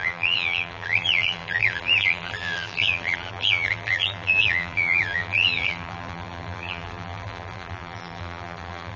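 Male rose-breasted grosbeak singing a fast, warbled run of rising and falling whistled phrases that stops about two-thirds of the way through, leaving faint steady background noise.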